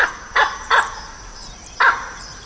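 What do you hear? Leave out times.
Wild animal calls.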